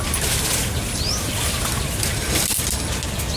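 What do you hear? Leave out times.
Leafy branches and twigs rustling as they are handled and laid in place, in short bursts, with a few sharp twig snaps. Faint bird chirps now and then.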